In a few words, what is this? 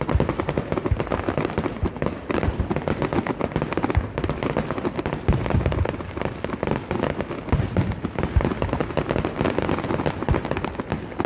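fireworks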